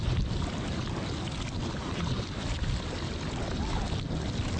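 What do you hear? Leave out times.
Seawater splashing and rushing around a surfboard's nose close to the microphone as it is paddled through choppy surf and whitewater, heard as a steady, loud wash of noise.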